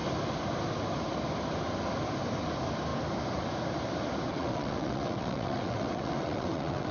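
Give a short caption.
Engines of wooden fishing boats running steadily as they come in, mixed with the wash of waves and surf.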